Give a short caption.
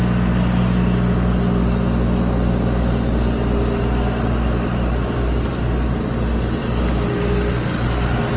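Tractor engine running steadily under load, driving a PTO-powered sawmill and its hydraulics: a continuous mechanical drone.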